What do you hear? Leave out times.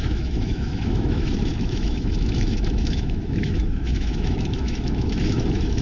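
Mountain bike riding fast down a dirt trail: a loud, steady rumble of wind on the microphone and tyres on the ground, with scattered clicks and rattles from the bike.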